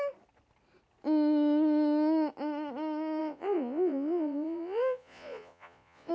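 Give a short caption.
A child humming a wordless tune in a high voice: long held notes broken by short pauses.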